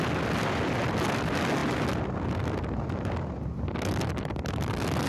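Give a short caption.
Wind rushing over the microphone of a camera held at a moving vehicle's side window, mixed with the vehicle's steady road and engine noise.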